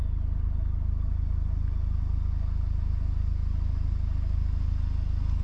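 Audi S3's turbocharged four-cylinder idling with a steady low rumble; the sound cuts off abruptly near the end.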